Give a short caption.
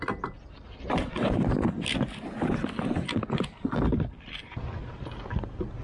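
Fishing gear being handled on an inflatable paddleboard: irregular knocks, clicks and rustling as fly rods are pulled out and set into rod holders.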